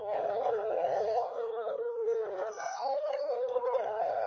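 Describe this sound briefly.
A pack of wolves howling together: several long howls overlap, each sliding up and down in pitch.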